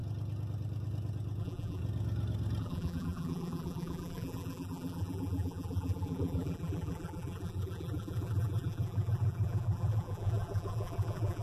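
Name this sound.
truck engine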